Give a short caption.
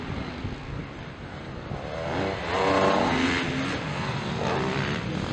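A pack of motocross bikes racing, their engines revving up and falling away as they accelerate and pass.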